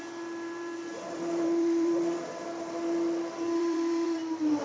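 SR-100 CNC sheet router's spindle running with a steady whine while it spots four shallow dots into a white plastic sheet, growing louder twice in the middle. Near the end the spindle winds down, its pitch falling.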